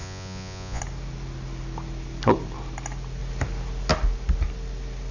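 Scattered clicks of a computer keyboard and mouse, a handful of separate keystrokes with two louder ones near the middle, over a steady low hum.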